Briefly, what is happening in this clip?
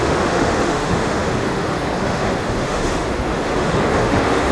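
Sea waves breaking and washing over shoreline rocks, with wind buffeting the microphone.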